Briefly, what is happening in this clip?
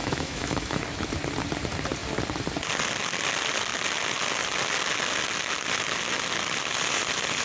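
Heavy rain pouring onto a road and wet ground, a dense steady hiss with pattering drops.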